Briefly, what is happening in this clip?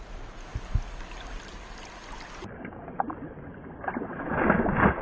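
River water rushing and splashing around a smallmouth bass held in the stream.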